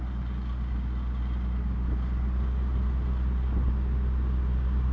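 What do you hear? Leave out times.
Heavy road roller's diesel engine running steadily close by, a loud, deep, even drone.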